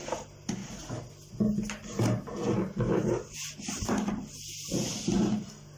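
A long, thin metal rolling pin (oklava) rolling back and forth under the palms over dough on a wooden board, in a series of uneven strokes with a few sharp knocks against the wood.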